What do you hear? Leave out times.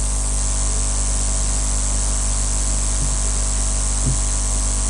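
Steady electrical mains hum and buzz with a thin, high, constant whine and hiss, from a live microphone and sound system.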